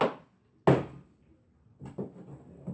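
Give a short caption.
Billiard balls on a small tabletop pool table, rolled by hand, clacking together and knocking against the rails and into the pockets.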